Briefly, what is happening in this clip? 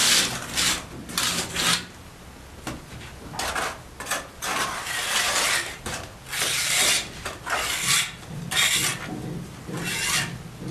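Cement render being worked by hand on a concrete wall: a plastering float or trowel scrapes across the rough surface in quick back-and-forth strokes.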